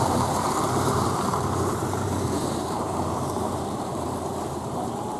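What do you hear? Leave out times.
1952 Bristol KSW double-decker bus's diesel engine running as the bus pulls away, its sound slowly fading as it draws off.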